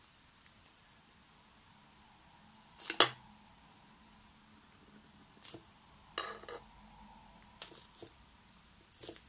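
Long metal tweezers clicking and tapping, with one sharp click about three seconds in, a short scrape about three seconds later, and a few lighter clicks near the end.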